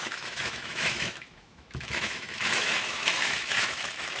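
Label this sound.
paper bag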